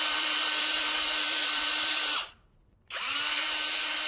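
Electric drill with a 3/32-inch bit running at a steady whine while drilling holes in a plastic film canister. It stops about two and a half seconds in, then spins back up with a rising pitch about half a second later and runs steadily again.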